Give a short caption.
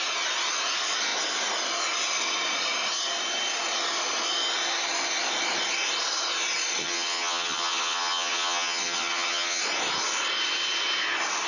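Handheld leaf blower running steadily, a rush of air with a whine through it, blowing water off a freshly washed truck. Its tone wavers as the nozzle is moved over the bodywork.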